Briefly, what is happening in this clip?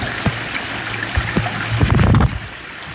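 Running water.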